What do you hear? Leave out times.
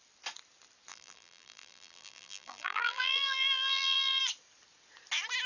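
Domestic cat meowing.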